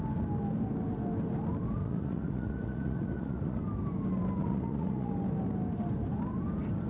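Police car siren in a slow wail. Its pitch falls, rises over about a second and a half, falls slowly again, and starts to rise once more near the end. A steady low engine and road rumble runs underneath.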